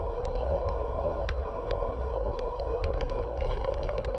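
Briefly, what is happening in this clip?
Bicycle riding on tarmac, heard from a camera mounted on the bike: a steady tyre drone over a deep wind rumble, with many small clicks and rattles scattered through it.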